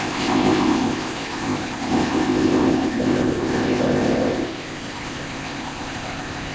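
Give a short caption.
Steady mechanical hum of farm machinery.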